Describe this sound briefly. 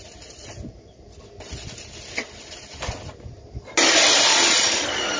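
Stick (arc) welding on mild steel: a few knocks of metal being handled.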